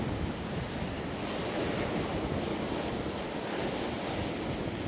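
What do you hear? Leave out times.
Sea surf breaking and washing among shoreline rocks: a continuous rush that swells and eases as sets of waves come in. Wind buffets the microphone with a low rumble underneath.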